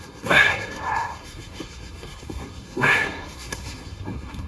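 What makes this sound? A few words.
caulking gun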